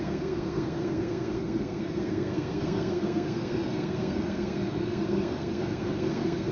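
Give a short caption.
Steady hum of a Chevrolet Optra running, heard inside the cabin.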